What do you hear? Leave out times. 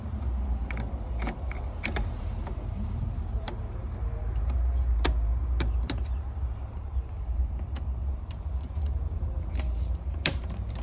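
Screwdriver turning the terminal screws of a GE 20 A double-pole breaker loose: scattered small metallic clicks and ticks of the driver tip on the screw heads, irregular like typing, over a steady low rumble.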